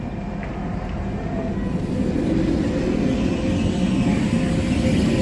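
Tatra T4D tram pulling away from a stop, its motors and wheels on the rails growing steadily louder as it gathers speed.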